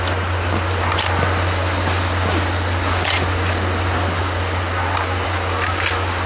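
Camera shutters clicking several times, some as quick double clicks, over a steady low hum.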